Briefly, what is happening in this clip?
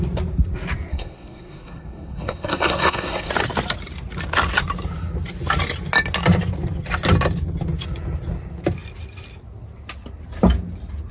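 Split firewood knocking and clattering as it is picked up and loaded into the firebox of a wood-fired oven.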